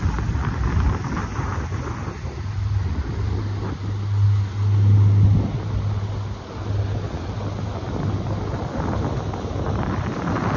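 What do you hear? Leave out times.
Wind buffeting the microphone of a moving speed boat, with gusty low rumbling over a steady rush of noise.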